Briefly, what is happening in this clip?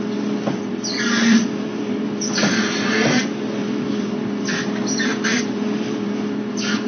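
Sewer inspection camera's push cable being pulled back through a cast-iron drain line: irregular bursts of scraping and rustling over a steady electrical hum from the camera equipment.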